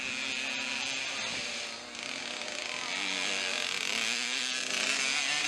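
Two-stroke mini motocross bikes (50cc and 65cc) revving hard as they ride past, a high buzzing engine note rising and falling with the throttle and shifts, getting louder as they come closer.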